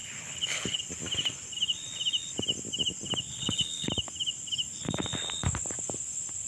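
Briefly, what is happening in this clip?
Night insects.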